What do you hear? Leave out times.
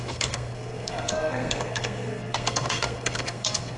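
Typing on a computer keyboard: short runs of key clicks with pauses between, ending in a quick run of several keystrokes, over a steady low hum.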